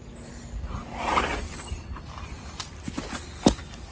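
A horse blowing out a long breath about a second in, followed by a few light knocks and one sharp click near the end.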